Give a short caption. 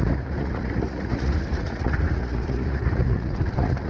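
Mountain bike descending a loose rocky trail: tyres crunching and the bike rattling over stones, with wind buffeting the microphone.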